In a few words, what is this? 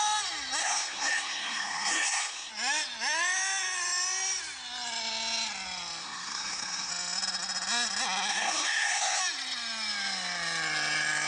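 RC nitro engine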